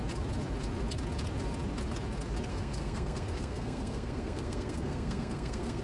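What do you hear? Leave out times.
Rain falling into a puddle on a paved surface: a steady wash of rain with many sharp ticks of single drops scattered through it.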